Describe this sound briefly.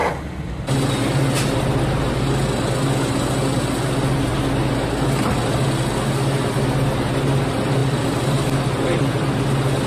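Plastic soda crates and bottles on a hand truck knocking and clattering as they are moved, over a steady low hum.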